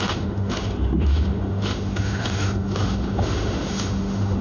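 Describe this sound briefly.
Close-miked eating: chewing fried quail and crunching through its small bones, with irregular sharp crunches, some louder than the rest.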